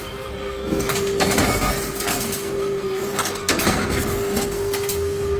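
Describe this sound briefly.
Automatic power press with a servo strip feeder running continuously, blanking small triangular parts from metal strip. It makes a repeated rhythm of stamping knocks over a steady motor hum.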